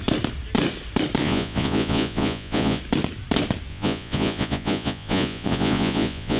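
Fireworks going off in a rapid barrage: a dense, irregular run of sharp, loud bangs, several a second, with no let-up.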